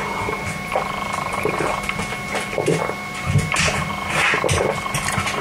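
A man drinking beer from a pint glass: faint swallowing and breathing, a handful of soft separate noises over a few seconds.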